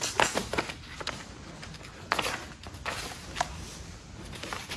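Pages of a paper instruction manual being handled and pressed flat: scattered light rustles and soft taps.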